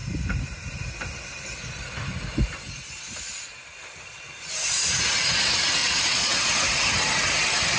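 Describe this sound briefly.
Furness Railway No. 20, an 1863 steam locomotive, pulling away: long loud hissing of steam from its open cylinder drain cocks.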